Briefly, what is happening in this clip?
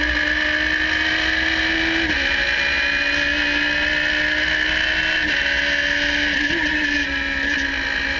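Radical race car's engine at full throttle in top gear, its pitch holding steady.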